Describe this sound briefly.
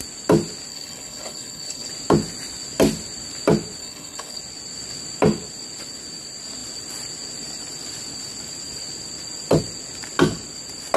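Firewood being chopped by hand with a blade.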